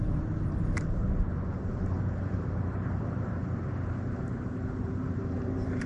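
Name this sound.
rumble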